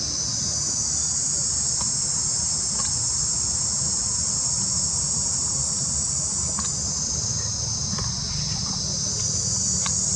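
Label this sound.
insects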